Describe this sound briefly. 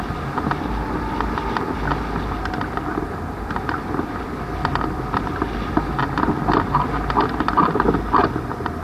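Airflow rushing over a camera mounted on a hang glider (Icaro RX2) in flight, with many fast, irregular crackling ticks from wind buffeting.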